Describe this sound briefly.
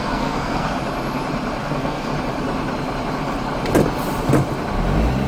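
A car pulling away from a stop and speeding up.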